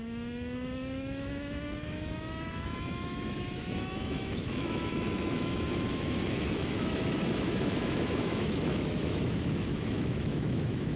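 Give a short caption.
Kawasaki H2 SX SE's supercharged inline-four cruising steadily.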